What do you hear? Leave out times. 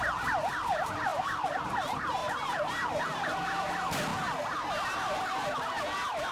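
Vehicle siren yelping.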